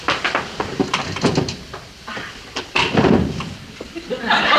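A run of light knocks and clicks, then a sharper thump about three seconds in. Near the end studio audience laughter swells up and becomes the loudest sound.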